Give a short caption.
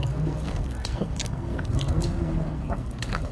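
Close-miked eating sounds of two people eating rice and pork by hand: wet chewing and lip smacking, with many small clicks as fingers mix rice on steel plates.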